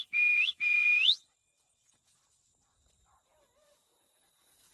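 Three short whistle blasts in quick succession, each held on one high note and flicking upward at its end, calling beagle puppies in.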